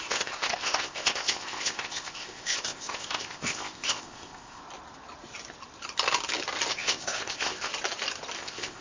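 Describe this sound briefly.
A group of raccoons crunching and chewing dry food, a dense crackle of many small crunches that eases off briefly a few times.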